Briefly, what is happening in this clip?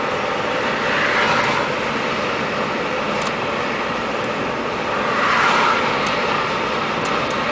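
Steady road and engine noise inside a moving car's cabin, a constant rush with two brief swells.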